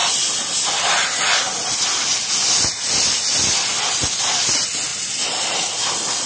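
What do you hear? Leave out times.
A pressurized spray hissing steadily while a gas-powered RC truck's chassis is cleaned.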